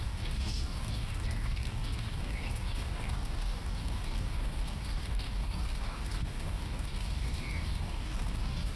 Norway, Oslo, Botanisk hage, water, The University Botanical Garden at Tøyen in Oslo is Norways oldest botanical garden, established in 1814. It is administrated by the University of Oslo.
The University of Oslos oldest building, the Tøyen Manor which was given as a gift in 1812, is located in the garden. The garden originally covered 75,000 square metres, but has since doubled in size. The collection includes roughly 35,000 plants of about 7500 unique species., binaural
Oslo, Norway